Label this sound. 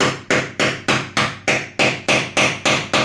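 hammer drill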